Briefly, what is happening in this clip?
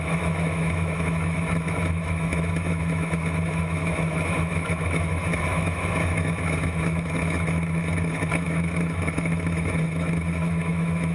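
Dirt-track race car's engine running hard and steady around the track, heard from inside the cockpit, with little change in pitch.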